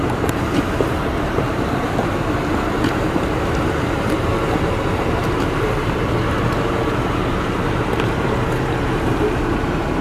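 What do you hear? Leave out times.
Steady street background noise with traffic, broken by a few short clicks.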